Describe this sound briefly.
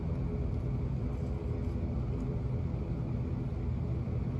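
ATR 72-600's Pratt & Whitney PW127 turboprop engine and propeller droning steadily at taxi power, heard from inside the cabin.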